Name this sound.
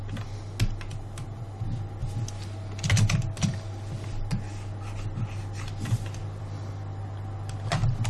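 computer keyboard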